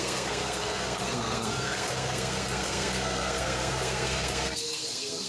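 A motor vehicle's engine running steadily with a low hum and hiss; the sound cuts off abruptly about four and a half seconds in.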